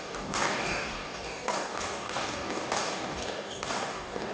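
Badminton rally: rackets striking a shuttlecock, a series of sharp cracking hits about once a second, with a few faint high squeaks.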